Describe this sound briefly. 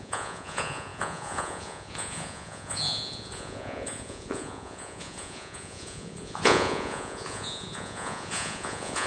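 Scattered sharp clicks of table tennis balls bouncing, some with a brief high ring, over a murmur of voices in the hall.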